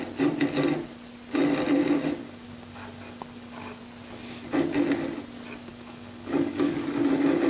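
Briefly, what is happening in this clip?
Spindle roughing gouge peeling shavings off a hard maple spindle with the lathe switched off, heard as four short bursts of dry scraping separated by pauses, over a faint steady hum.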